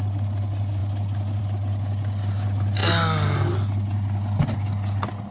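Spin dryer of a portable mini twin-tub washing machine running with a steady motor hum as it spins wet clothes, the whole machine shaking on the floor. A single knock comes about three-quarters through.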